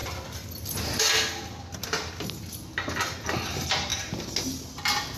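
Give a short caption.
Handling noise around a ceiling access hatch.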